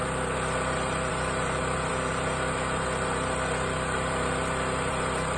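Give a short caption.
Great Circle USA mini wood chipper's small gasoline engine running steadily with nothing being fed, an even unchanging engine note with no load.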